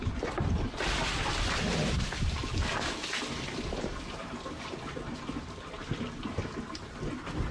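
A rush of splashing water about half a second in, lasting roughly a second, followed by scattered drips and small knocks.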